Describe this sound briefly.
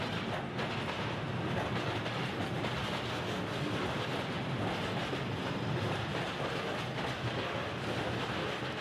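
Freight train of bogie tank wagons rolling past close by: a steady rumble of steel wheels on rail, with the clickety-clack of wheelsets crossing a bolted rail joint.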